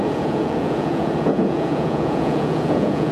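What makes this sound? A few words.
diesel train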